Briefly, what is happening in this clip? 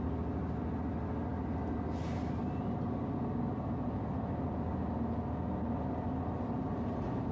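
City bus heard from inside the cabin while it drives: engine and drivetrain running under road noise, the pitch gliding up and down as the bus changes speed.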